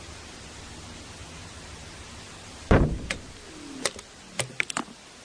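Recording made 25 m underground: steady hiss and low hum, then about two and a half seconds in one heavy thud with a low rumble, followed by several sharp knocks over the next two seconds. The recordists present it as the sound of underground blasting work.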